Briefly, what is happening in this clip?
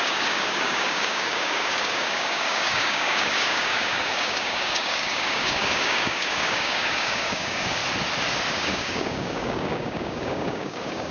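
Lake Michigan's small waves breaking and washing up the sandy shore.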